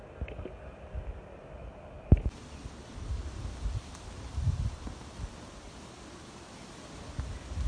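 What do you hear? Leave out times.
Outdoor ambience with low rumbling wind on the microphone and scattered handling knocks.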